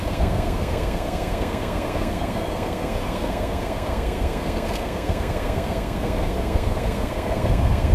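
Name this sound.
car engine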